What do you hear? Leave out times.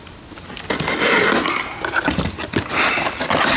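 A cardboard subscription box being opened and its paper contents handled.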